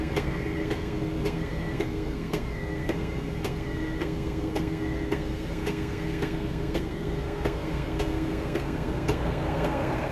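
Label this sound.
ticking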